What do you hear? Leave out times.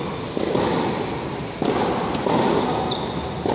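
Doubles tennis rally on an indoor hard court.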